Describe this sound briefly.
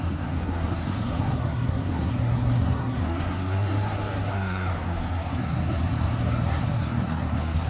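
Piper J-3 Cub's engine and propeller running at low power as it taxis past.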